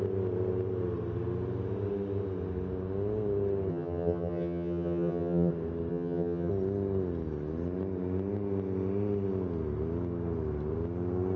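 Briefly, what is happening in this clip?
Motorcycle engine revving up and down over and over, the throttle worked continuously to hold the bike up on one wheel during stunt riding.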